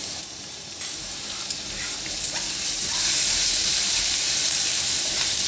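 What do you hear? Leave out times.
Chopped garlic sizzling in hot oil in a nonstick wok as it is stirred with a silicone spatula, frying until fragrant.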